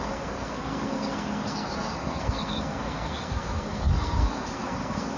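Steady light rain falling on garden foliage, a soft even hiss, with a small bird chirping faintly through the first half. A few dull low thumps a little past halfway are the loudest sounds.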